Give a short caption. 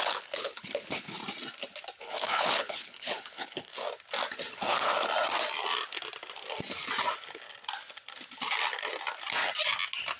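Toy model cars being crushed and ground underfoot on a concrete floor: continuous cracking and crunching of plastic and metal, scraping, and small broken pieces clinking.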